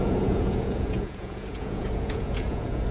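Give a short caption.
Steady cabin noise of a moving bus: low engine hum and road rumble, with scattered light clinks of steel plates and spoons.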